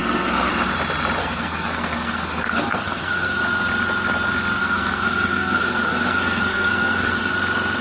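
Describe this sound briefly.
A steady mechanical drone, like a motor or engine running at a constant speed.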